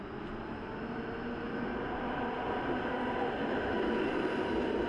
Sound effects > Vehicles
Tram00045768TramPassing
Audio of a tram passing nearby. Recording was taken during winter. Recorded at Tampere, Hervanta. The recording was done using the Rode VideoMic.
transportation, winter, tram, field-recording, vehicle, tramway, city